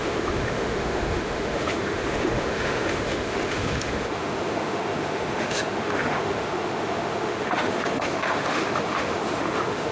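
Shallow rocky stream running, with water splashing around working hands. A cluster of sharp clicks and knocks comes near the end.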